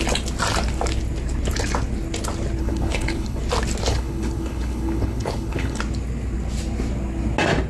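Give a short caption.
A silicone spatula stirs a meat stew in an aluminium pressure cooker, with a run of small scrapes and taps against the pot.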